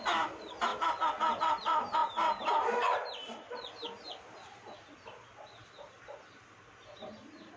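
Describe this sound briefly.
Chickens calling.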